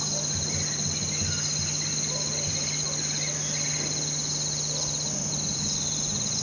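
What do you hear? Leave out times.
Outdoor evening ambience: a steady high-pitched insect drone over a low steady hum, with birds calling in short falling chirps and rapid rattling runs.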